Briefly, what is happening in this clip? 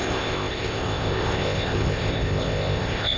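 Busy exhibition-hall background noise with a few light clicks.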